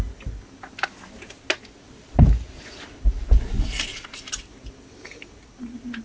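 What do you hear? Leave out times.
Scattered small clicks and a few soft low thumps, the handling noise of lighting gear being adjusted.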